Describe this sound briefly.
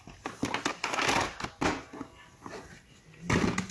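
Plastic clicks, knocks and rustles from a VHS cassette and its plastic clamshell case being handled.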